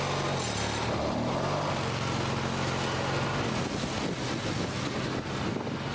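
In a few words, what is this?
lawn tractor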